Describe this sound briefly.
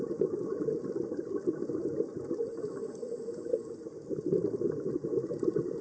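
A scuba diver breathing underwater.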